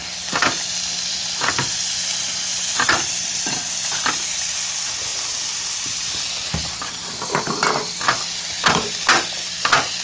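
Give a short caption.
Ground meat and onions sizzling in a frying pan.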